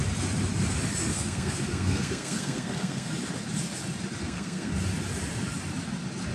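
Freight cars (covered hoppers and a tank car) rolling past: a steady rumble of steel wheels on rail.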